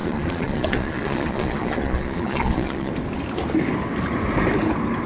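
Wind blowing on the microphone with small waves lapping against the side of the boat, a steady, even rush with a few faint ticks.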